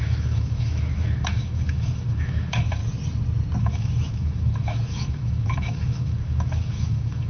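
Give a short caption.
Straight razor stroked across a slurried Shapton 5K water stone, faint scraping with light clicks.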